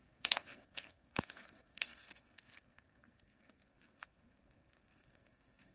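Glossy slime squeezed and kneaded by hand, giving sticky crackling and popping as air pockets burst, in a busy cluster over the first three seconds, then a few scattered clicks.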